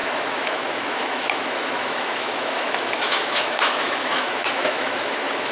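A metal fork clinking and scraping against a glass mixing bowl as thick egg salad is stirred: a few sharp clicks spread out, with a small cluster around the middle, over a steady background hiss.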